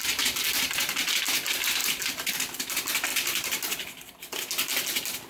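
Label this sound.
paper slips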